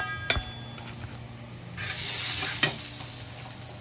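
Wooden spatula stirring shrimp in a stainless steel bowl, striking the bowl twice with ringing clinks near the start. About two seconds in, a short hiss lasts under a second and ends in a click.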